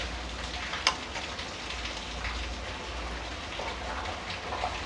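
Hands rubbing ghee into crumbly wheat flour in a stainless steel bowl: a steady, gritty rustle of flour and crumbs, with one sharper tick about a second in and a steady low hum underneath.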